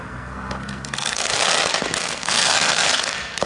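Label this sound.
firework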